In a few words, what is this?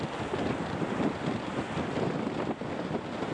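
wind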